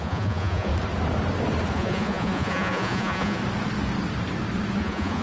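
City street traffic noise: a steady low rumble of vehicle engines, with a brief pitched sound about two and a half seconds in.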